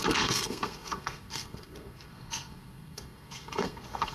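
Paper instruction sheet being handled and unfolded: crackly rustling, loudest in the first second, then fainter scattered rustles.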